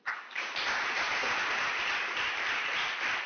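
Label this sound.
applause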